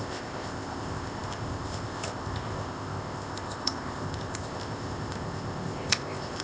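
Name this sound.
pocketknife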